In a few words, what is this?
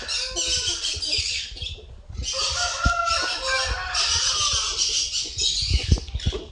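chicken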